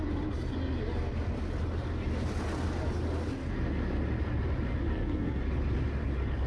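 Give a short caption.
All-terrain vehicle's engine running steadily under way, a loud, deep, continuous drone.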